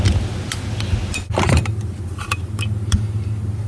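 Snap-ring pliers and a steel C-clip clicking and ticking against a 6.0 Powerstroke turbo's bearing housing as the clip is worked into its groove to hold the cap in place: a handful of short sharp clicks, the loudest in the middle, over a steady low hum.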